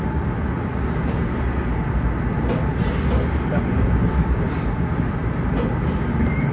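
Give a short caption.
Kintetsu 1252 series electric train running: a steady low rumble of wheels on rail.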